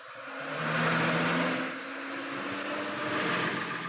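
Lorry engine running as the loaded truck drives in and pulls up, its noise swelling to a peak about a second in, then settling to a steadier engine note.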